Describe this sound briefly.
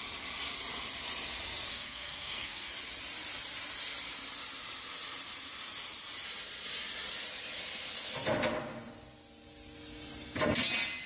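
A cutting torch hissing steadily as it cuts through 8 mm high-tensile wear plate.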